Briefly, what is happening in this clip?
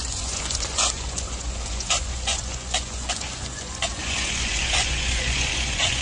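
Light rain falling on a garden.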